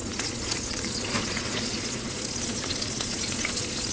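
Melted butter sizzling in a hot non-stick skillet: a steady frying hiss dotted with small crackling pops.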